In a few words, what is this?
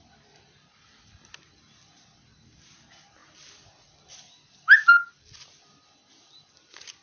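handling noise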